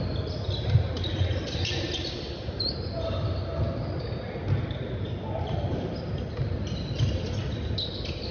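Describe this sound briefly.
Basketball bouncing on a hardwood gym floor with scattered sharp thuds, mixed with players calling out, all echoing in a large gym.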